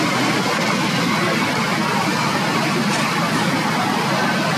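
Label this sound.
ambient noise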